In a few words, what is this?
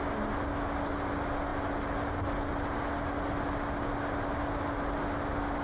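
background noise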